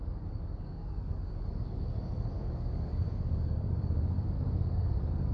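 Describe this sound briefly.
Road traffic passing through a junction.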